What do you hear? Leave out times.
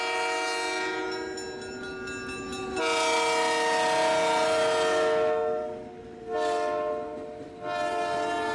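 Diesel locomotive's multi-chime air horn sounding long, long, short, long, the grade-crossing signal, as the train approaches. After the horn, the passenger cars roll past with a steady rumble and the clickety-clack of wheels over rail joints.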